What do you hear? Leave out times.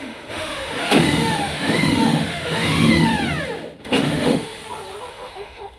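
Corded electric drill run in short bursts.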